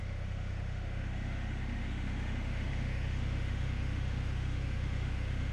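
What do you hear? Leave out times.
CAT 302.7D mini excavator's small diesel engine running steadily at a constant engine speed.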